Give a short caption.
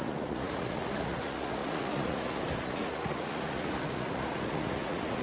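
Whitewater rapids rushing and splashing around an inflatable kayak, a loud, steady river roar, with wind buffeting the microphone.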